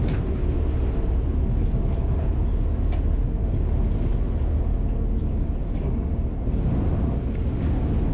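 Steady low engine rumble with a faint hum, with a few light clicks on top.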